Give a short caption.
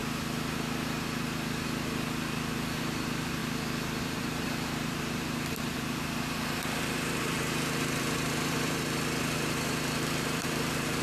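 A steady low hum, with four faint sharp pops scattered through it, typical of paintball markers firing in the distance.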